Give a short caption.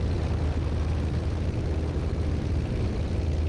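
Legal Eagle ultralight aircraft's engine and propeller running steadily at constant power, with a strong low drone.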